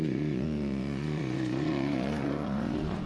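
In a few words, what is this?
motorcycle engine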